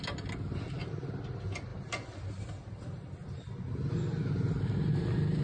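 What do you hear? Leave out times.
Sharp metallic clicks and taps of an open-ended spanner on the brake caliper bolts.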